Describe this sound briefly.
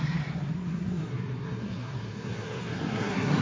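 Several Lightning Rods saloon race cars running hard around an oval track together. Their overlapping engine notes rise and fall as the cars accelerate and pass.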